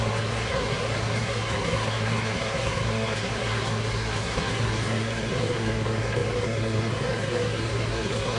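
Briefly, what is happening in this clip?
Fire engine's diesel engine running steadily at idle, a constant hum with a few unchanging tones.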